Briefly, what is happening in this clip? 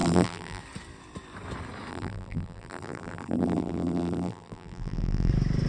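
Dirt bike engines revving in short bursts that rise and fall in pitch.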